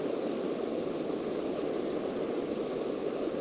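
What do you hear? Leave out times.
Steady drone of a Cessna light aircraft's piston engine and propeller, with rushing airflow, heard from inside the cabin in level flight.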